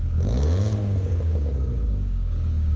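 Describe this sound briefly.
Audi A4 B6 1.8T's turbocharged four-cylinder engine heard at the exhaust, on its current Magnaflow exhaust.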